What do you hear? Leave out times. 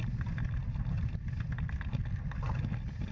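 Wind buffeting the microphone aboard a sailing catamaran: a steady, loud low rumble that flutters constantly in level, with a faint hiss above it.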